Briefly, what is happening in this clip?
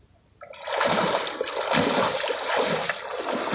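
Water splashing as people wade through a shallow pond while handling a fishing net.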